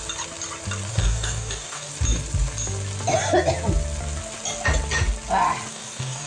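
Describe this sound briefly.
Chicken, yardlong beans and red curry paste sizzling in a hot nonstick pan while being stirred, a steady frying hiss with the stirring utensil scraping and tapping against the pan.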